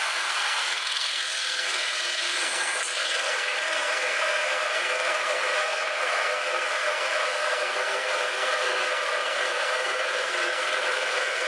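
Cordless jigsaw switching on and cutting through a wooden board, its motor and blade running at one steady speed throughout.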